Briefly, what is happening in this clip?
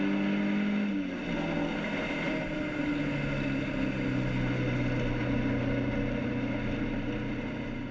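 A BMW 2002's four-cylinder race engine running under way, heard from inside the cabin.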